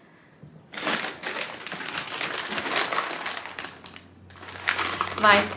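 White paper wrapping crinkling and rustling as an item is pulled out of it by hand. The crinkling starts about a second in and lasts about three seconds.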